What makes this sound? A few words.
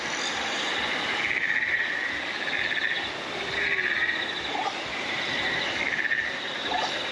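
insects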